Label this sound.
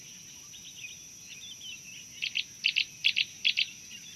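bird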